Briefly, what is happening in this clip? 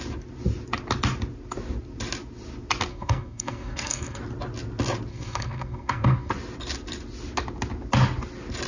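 Small plastic LEGO pieces being picked up and pressed onto a build: irregular light clicks and clatter.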